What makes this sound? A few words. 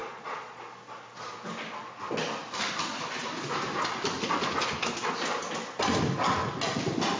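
dog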